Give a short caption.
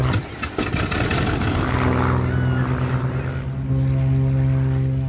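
Steady drone of a small propeller plane's engine.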